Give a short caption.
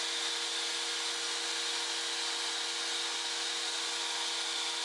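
Toolpost grinder spinning a mounted abrasive wheel while a diamond dresser trues its face, with a vacuum hose drawing off the grit: a steady motor hum with a dense hiss over it.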